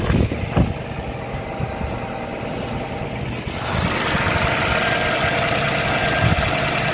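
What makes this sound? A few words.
car engine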